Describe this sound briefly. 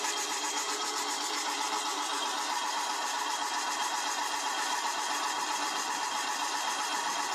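Prestressing strand pusher machine running, its electric motor driving the rollers that feed steel PC strand into the duct. The sound is a loud, steady mechanical drone with several held tones.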